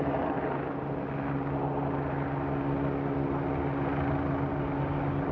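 Helicopter hovering or circling overhead: a steady engine and rotor drone with a constant low hum. The sound cuts out abruptly for a split second near the end.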